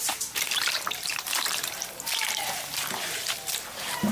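Irregular wet sloshing and dripping, as of water being stirred and splashed by hand, with a soft thud about four seconds in.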